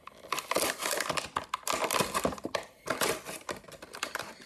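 Die-cast toy car's plastic blister pack and cardboard backing card being torn open and handled: irregular crinkling and crackling with sharp clicks.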